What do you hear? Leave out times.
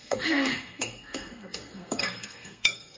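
Metal forks clinking and scraping against clear glass bowls as noodles are eaten.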